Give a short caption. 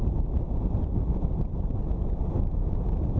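Wind buffeting the microphone of a camera on a moving motorcycle, a steady low rumble with the bike's engine and road noise underneath.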